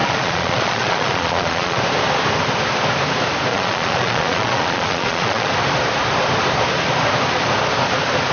Soundscapes > Nature
Ambiance Old Mill Ribeira dos Caldeirões Loop Stereo 01
Old Mill - Close Recording - Loop Recorded at Ribeira dos Caldeirões, São Miguel. Gear: Sony PCM D100.